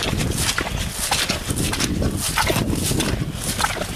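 Footsteps of boots swishing and thudding through wet grass at a walking pace.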